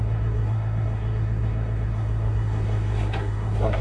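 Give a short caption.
Hitachi 35U mini excavator's diesel engine running at a steady speed while it digs a shallow trench.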